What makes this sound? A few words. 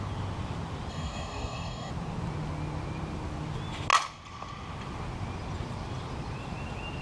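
softball bat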